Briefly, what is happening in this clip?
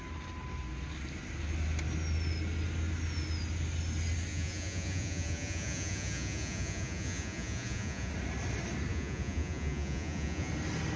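A car driving, heard from inside the cabin.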